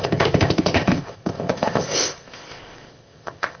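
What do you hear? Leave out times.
Painting tools worked on a palette while mixing paint.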